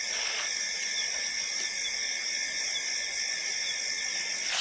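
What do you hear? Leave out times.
Steady high-pitched hiss of night ambience at an elephant waterhole, with a few brief louder noises.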